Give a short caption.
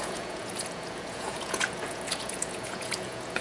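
Wooden spoon stirring a chunky cream-sauce mixture of shrimp and zucchini in a pan on the stove. Wet stirring sounds and a few light knocks of the spoon against the pan come over a steady low hiss of the simmering food.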